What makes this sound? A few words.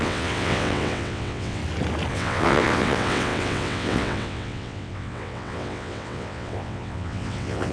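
water waves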